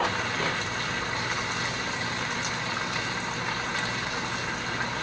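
Burger meat frying in a non-stick skillet: a soft, steady sizzle, with one small click just after the start.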